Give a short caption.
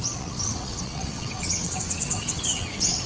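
Outdoor ambience of small birds chirping: many short, high chirps repeating throughout, over steady low background noise and a faint steady high tone.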